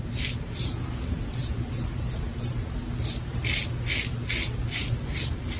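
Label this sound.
razor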